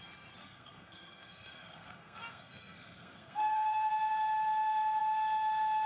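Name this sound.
train whistle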